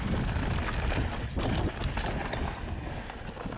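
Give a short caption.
Mountain bike rolling fast down a loose, rocky dirt trail: tyres crunching over gravel and the bike rattling and knocking over bumps many times, with wind rumbling on the microphone throughout.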